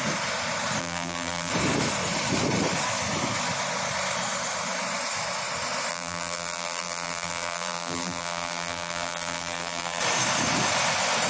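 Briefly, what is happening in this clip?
Steady engine and traffic noise from semi-trucks around a truck-stop lot, with irregular low gusts of wind buffeting the phone's microphone.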